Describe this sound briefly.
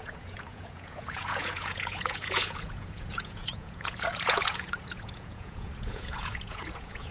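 Water splashing and trickling in irregular bursts as hands wash and clean a squid in shallow stream water.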